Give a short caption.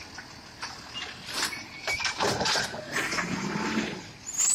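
Automated side-loading garbage truck's hydraulic arm lifting, emptying and setting down wheeled trash carts over the running truck engine.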